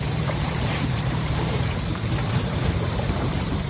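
Steady rushing noise with a low rumble from a rescue boat moving over floodwater: water and wind noise, with no clear engine tone.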